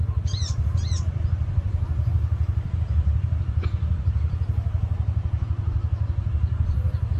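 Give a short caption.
A small engine running steadily, a low rumble with a fast even pulse.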